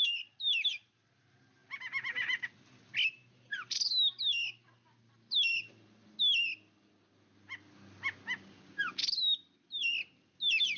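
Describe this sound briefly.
Oriental magpie-robin singing: loud, short whistled notes that sweep downward in pitch, delivered in quick clusters of two to four with brief pauses between.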